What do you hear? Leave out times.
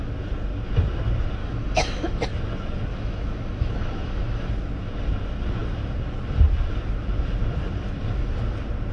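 Steady low rumble of a passenger ferry under way, engines and hull droning, with a few brief clicks and knocks.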